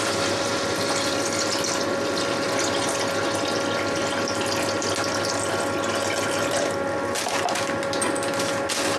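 Beef broth poured steadily from a plastic jug into a wok of fried spices, a continuous splashing pour over a faint steady hum. Near the end a few sharp knocks against the pan.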